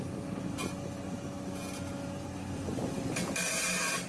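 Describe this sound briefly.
Volvo excavator's diesel engine running steadily while its steel bucket works between marble blocks.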